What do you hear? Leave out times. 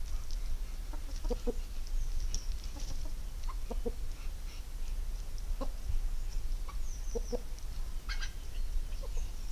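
Domestic chickens clucking and calling.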